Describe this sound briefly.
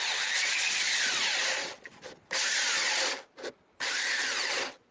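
Electric drill spinning a homemade sandpaper disc that grinds against the hard cured epoxy of a fibreglass-covered boat hull.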